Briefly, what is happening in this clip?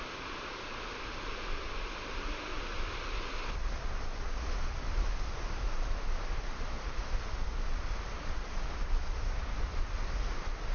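Rushing water of a mountain river with waterfalls, a continuous loud hiss, over a fluctuating low rumble of wind on the microphone.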